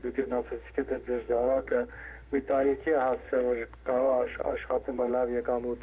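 Speech only: one person talking continuously, with short pauses between phrases.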